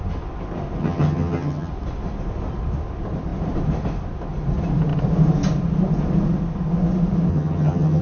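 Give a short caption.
JR 185 series electric train running, heard from inside the passenger car: a steady rumble of wheels on the track with occasional clicks over rail joints.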